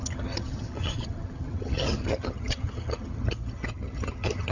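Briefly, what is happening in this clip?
Close-miked eating sounds: a soft, cream-filled chilled bun torn apart, bitten and chewed, with many short wet mouth clicks and smacks. A steady low hum runs underneath.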